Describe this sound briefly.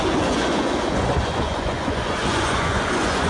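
CN freight train passing at speed.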